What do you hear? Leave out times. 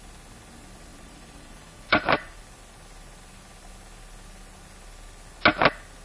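Xiangqi game software's move sound.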